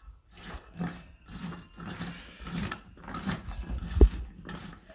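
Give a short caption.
Hands mixing chicken strips with spice powder in a bowl: irregular squishing and handling noises.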